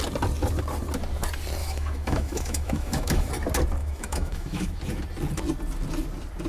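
Scattered plastic clicks, knocks and rustling as wiring harnesses and connectors are stuffed into a truck's dash cavity and a double-DIN head unit is pushed into its dash opening, over a steady low hum.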